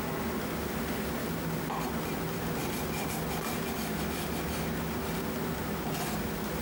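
Serrated bread knife sawing through castella sponge cake on a wooden cutting board: a few short scratchy rasps as the blade cuts the crust and grazes the board, the sharpest about one and a half seconds in, over a low steady hum.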